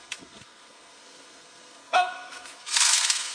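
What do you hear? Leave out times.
Kalashnikov rifle drill by a squad.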